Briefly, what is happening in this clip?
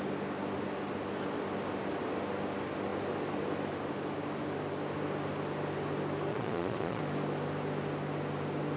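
A pump motor running steadily at constant speed: an unbroken hum.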